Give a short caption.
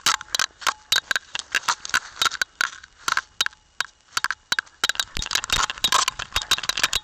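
Dense, irregular clattering and rubbing from a dog-mounted camera jostling against the dog's fur and collar as it moves.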